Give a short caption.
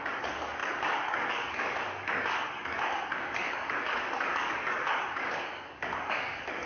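Table tennis rally: a ping-pong ball clicking off the rubber paddles and the table in quick, regular succession, over a steady hiss.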